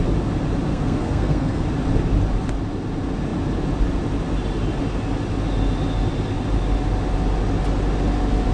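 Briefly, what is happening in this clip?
Road noise inside a moving car's cabin: a steady low rumble of the engine and tyres, with a few faint ticks.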